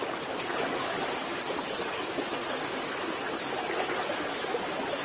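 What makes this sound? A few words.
stream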